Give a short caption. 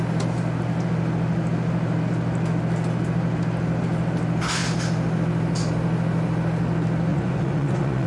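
Steady low hum and rumble inside the cabin of a 500 series Shinkansen (the Hello Kitty train) running along the line.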